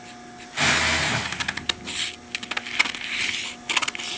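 Scissors cutting through a brown paper sewing pattern: a run of crisp snips and paper crackle starting about a second in, with a low rumble under it.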